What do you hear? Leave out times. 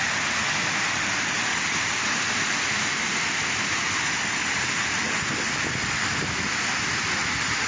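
Waterfall: falling water rushing steadily and evenly, with no let-up.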